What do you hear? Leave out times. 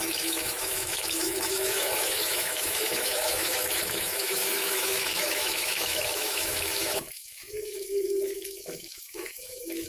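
Pieces of katla fish sizzling and spattering as they fry in hot mustard oil in a kadai. The sizzling is loud and even.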